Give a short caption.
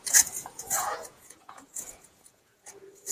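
Marker pen writing on a whiteboard: a run of short scratchy strokes with gaps between them.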